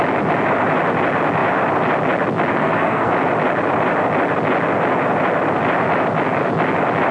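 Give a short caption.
A steady, loud rushing roar that goes on without pause and has no separate blasts or impacts.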